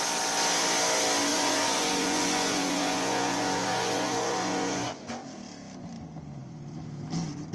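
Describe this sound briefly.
A car doing a long burnout: its engine is held at high revs while the rear tyres spin on the line.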